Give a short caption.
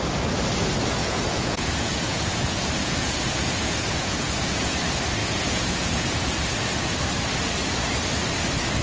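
Steady, loud rush of water from a mountain stream and waterfall in spate after heavy monsoon rain.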